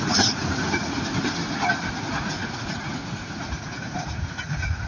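Rear of a passenger train running away along the track, its wheel-on-rail running noise fading steadily, with a brief louder clatter just under half a second in.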